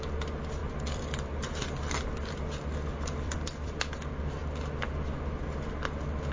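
A sheet of paper crinkling and crackling under the fingers as it is rolled tightly into a thin tube, in irregular small crackles and clicks.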